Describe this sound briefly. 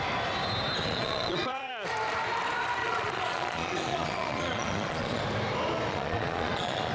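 Game sounds of a youth basketball game in a gym: a basketball bouncing on the hardwood court, with background voices of players and spectators echoing in the hall.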